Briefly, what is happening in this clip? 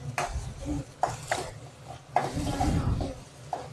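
A slotted metal spatula scraping and clinking against an aluminium kadai, stirring chopped onions and tomatoes as they sauté. The taps and scrapes come irregularly.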